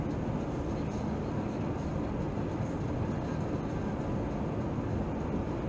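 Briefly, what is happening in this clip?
Steady road noise inside a car driving at cruising speed: a low tyre rumble and engine hum, with no sudden events.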